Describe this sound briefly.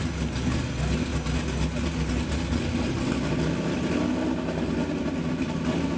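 Engine of an 800 hp desert trophy truck running loud and steady.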